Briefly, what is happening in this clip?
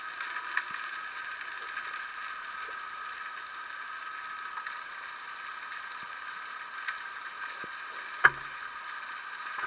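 Underwater ambience heard through a camera housing: a steady hiss with scattered sharp clicks and crackles.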